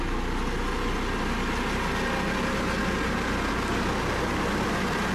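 Dynapac CC522 tandem asphalt roller's diesel engine running steadily as the machine rolls along.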